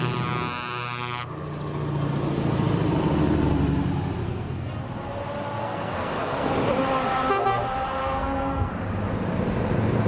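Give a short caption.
Heavy show trucks driving off past, their engines running loud through open exhaust pipes, with air horns sounding in long blasts.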